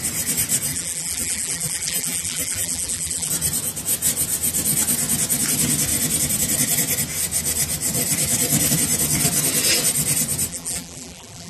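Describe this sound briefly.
Colored pencil scratching on paper while coloring in.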